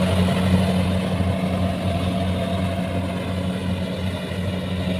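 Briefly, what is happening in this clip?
Kubota rice combine harvester's diesel engine running steadily under load while harvesting, fading gradually as the machine moves away.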